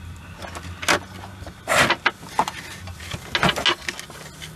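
Hands handling a small circuit board and its micro USB connector: a sharp click about half a second in, a short rustle a second later, and a couple of clicks about three and a half seconds in, over a faint low hum.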